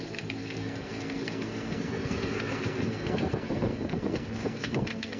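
A steady mechanical hum with several pitches, with scattered clicks in the second half.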